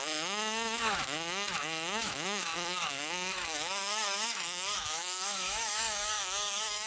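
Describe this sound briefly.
Small 27cc two-stroke gas engine of a large-scale RC truck revving up and down over and over, with a buzzy, chainsaw-like note as the paddle tires churn through snow.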